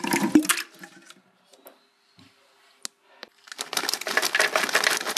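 Tinned plum tomatoes tipped out with a wet splat into a plastic blender jar, then a few light knocks. About three and a half seconds in, a handful of cashew nuts pours onto them as a dense, continuous rattle of small hard clicks.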